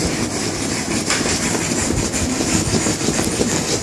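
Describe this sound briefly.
Miniature schnauzer's front paws scratching rapidly at a bedsheet, a continuous scraping and rustling of fast repeated strokes.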